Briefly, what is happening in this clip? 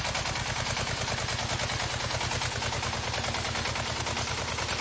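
Small engines of compact tracked machines running steadily with a rapid, even knocking beat.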